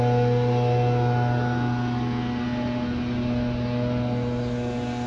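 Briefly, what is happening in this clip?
Small petrol engine of a yard tool running loudly at a steady high speed.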